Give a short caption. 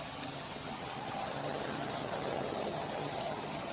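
Steady outdoor rushing noise, like wind on the microphone, with a constant high-pitched hiss over it; no distinct events.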